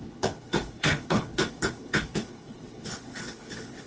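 Hard-boiled egg tapped repeatedly on a cutting board to crack its shell for peeling: a run of quick sharp taps, about three a second, that fade out after two and a half seconds, followed by faint crackling of the shell.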